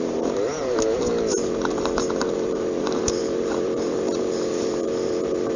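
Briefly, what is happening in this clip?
Motorcycle engine running steadily.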